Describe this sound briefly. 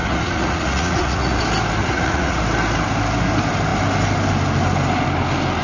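MTZ-50 tractor's four-cylinder diesel engine running steadily under load while driving a PTO-driven drum mower.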